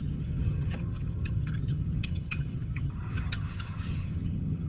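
Steady high-pitched chorus of insects shrilling without a break, with a few light clicks of chopsticks against rice bowls.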